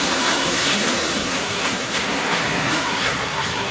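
Steady road traffic noise outdoors, with faint voices in the first couple of seconds and a few sharp clicks near the end.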